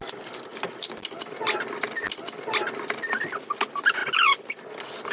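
Rapid small clicks and rattles of zip ties and wooden parts being handled while a mesh net is fastened to a wooden frame, with a few short high squeaks.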